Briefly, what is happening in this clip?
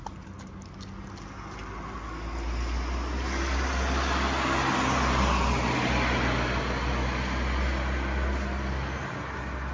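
A motor vehicle passes close by.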